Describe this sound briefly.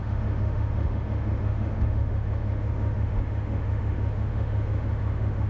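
Semi truck driving at highway speed, its engine and tyres giving a steady low rumble from a camera mounted outside the cab.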